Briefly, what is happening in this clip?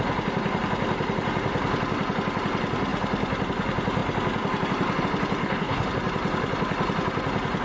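Small petrol engine of a wooden fishing boat running steadily at trolling speed.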